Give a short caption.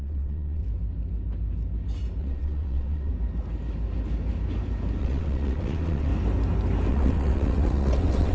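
Several diesel locomotives leading a long freight train, their engines rumbling and growing steadily louder as the train approaches.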